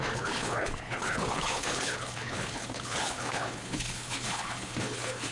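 Clear plastic shrink wrap being torn and peeled off a cardboard box, faint crinkling and crackling.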